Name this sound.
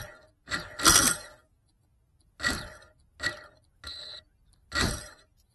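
drone motors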